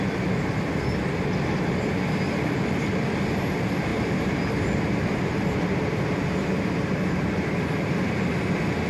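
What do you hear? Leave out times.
Heavy diesel road-paving machinery running steadily: an asphalt paver and a tandem road roller laying and compacting fresh asphalt.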